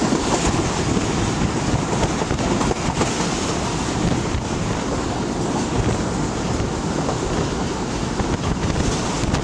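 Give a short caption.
Passenger train running at speed, heard from a phone held out of the coach window: rushing wind buffets the microphone over the steady rumble of the wheels on the rails.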